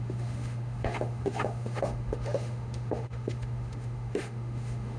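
A wooden spoon scraping cake batter out of a plastic mixing bowl into a cake pan. There is a quick run of about a dozen light knocks of spoon against bowl over a few seconds, the last the loudest. A steady low hum runs underneath.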